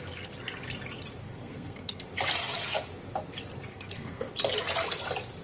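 Water poured into a steel pot of sugar to make sugar syrup: two short pours, about two and a half seconds in and again near five seconds, with dripping between.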